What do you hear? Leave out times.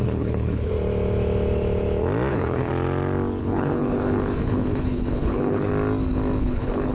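Yamaha MT-07's parallel-twin engine through an M4 exhaust, running at a steady cruise under way with wind noise. The pitch swells slightly now and then.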